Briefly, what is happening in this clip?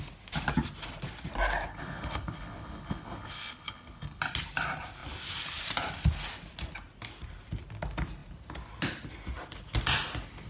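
Card stock being folded and pressed down on a wooden tabletop: on-and-off rustling and rubbing of card under the hands and a bone folder, with scattered sharp taps.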